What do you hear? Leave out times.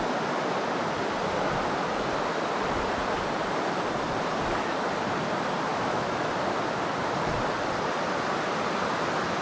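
Steady rushing of a clear mountain stream running over stones, with gusts of wind buffeting the microphone.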